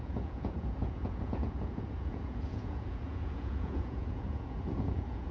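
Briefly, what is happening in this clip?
E231-series electric train running at speed, heard from the driver's cab: a steady rumble of wheels on rail with a few light clicks.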